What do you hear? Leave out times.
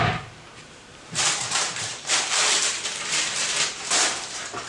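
Baking parchment crackling and rustling as it is peeled off a set slab of rocky road and scrunched up.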